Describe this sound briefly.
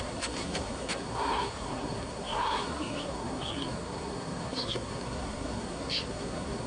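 Outdoor wildlife ambience under a steady low rumble.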